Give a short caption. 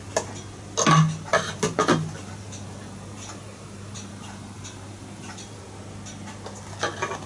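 Small glass spirit burner and its cap being handled on a tabletop: several short bursts of glassy clinks and knocks.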